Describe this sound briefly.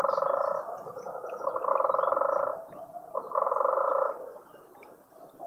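An animal call.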